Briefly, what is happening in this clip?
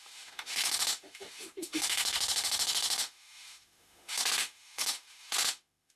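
Drozd Blackbird full-auto BB gun firing a long unbroken stream of rapid shots, the BBs smacking into and shattering the targets.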